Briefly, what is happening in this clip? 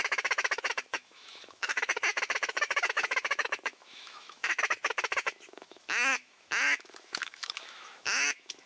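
Duck quacking close by: several runs of rapid chattering quacks.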